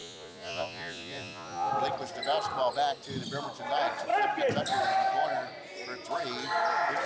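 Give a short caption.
Basketball bouncing on a hardwood gym floor during live play, with sneakers squeaking in short chirps and voices, all echoing in the gym.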